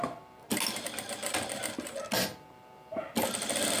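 Sewing machine stitching a seam through the lining fabric and zipper tape in two runs: about a second and a half of stitching, a sharp click, a short pause, then steady stitching again from just past three seconds.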